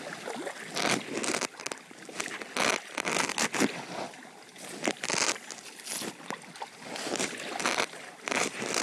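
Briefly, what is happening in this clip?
Kayak paddle dipping and splashing in irregular strokes, with water sloshing against the hull between them.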